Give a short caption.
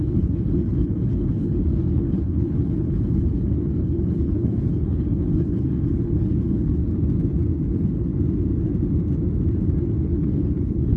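Steady low rumble inside a Boeing 737-800's cabin during the climb after takeoff: the CFM56-7B turbofans at climb thrust and the rush of air past the fuselage.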